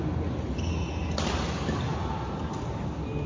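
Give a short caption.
Badminton doubles rally.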